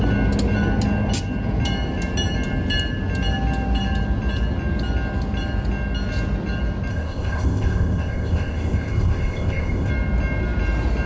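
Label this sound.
freight train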